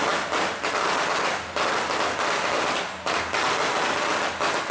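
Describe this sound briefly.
Strings of firecrackers going off.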